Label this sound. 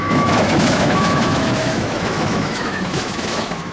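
dump truck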